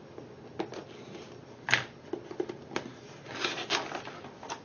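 Scissors cutting the seal on a cardboard product box, then the box being opened and handled: a few sharp clicks and snips, with light cardboard and paper rustling after about three and a half seconds.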